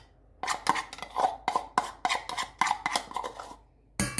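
A spoon scraping and tapping quickly against a small bowl as crushed garlic is knocked out of it onto mashed chickpeas. Near the end comes a louder clink that rings on briefly.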